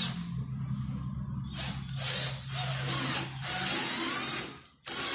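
A cordless 12-volt drill driver drives a long 5 x 70 wood screw into melamine-faced particleboard, in several stop-start runs with a rising whine near the middle and the end. The screw is hard to drive, and the head does not go fully in.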